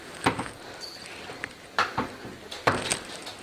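Wooden kitchen cabinet doors being opened and shut, giving about five sharp knocks and clacks spaced unevenly.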